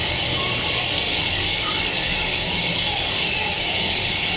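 Steady background hiss, even throughout, with a constant high-pitched band and no distinct knocks, clicks or tool sounds.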